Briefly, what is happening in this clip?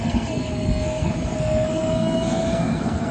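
Diesel engines of JCB backhoe loaders and tipper trucks running under load during digging and loading, with a steady whine that wavers slightly in pitch.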